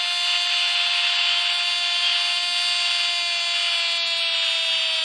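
A single long, steady horn-like tone, drifting slowly down in pitch, over faint stadium crowd noise.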